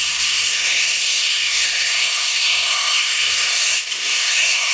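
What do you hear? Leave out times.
Angle grinder with a cutting disc running under load as it cuts through the hard steel blade of an old hoe: a steady high whine with grinding hiss. The motor's pitch sags and recovers as the disc is pressed into the metal.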